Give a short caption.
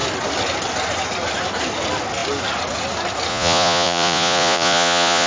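Drag-racing car doing a burnout at the starting line.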